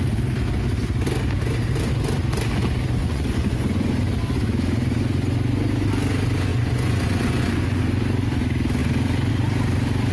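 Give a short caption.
ATV (quad bike) engine running steadily as the quad is ridden along a bumpy dirt trail, a continuous low drone.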